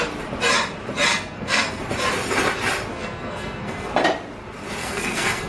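Kitchen clatter: a run of short rubbing strokes about two a second, then one heavier stroke about four seconds in, over a steady background noise.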